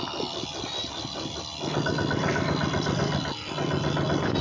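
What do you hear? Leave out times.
Small motor of a toy tractor water pump running with a rapid, even pulse.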